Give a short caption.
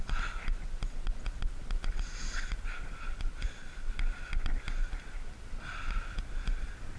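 Bicycle ride noise on a paved path.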